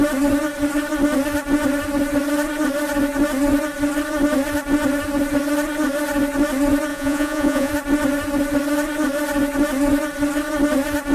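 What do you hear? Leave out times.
Flies buzzing: one unbroken, loud wing drone with a strong low hum and a ladder of higher overtones, its pitch wavering slightly.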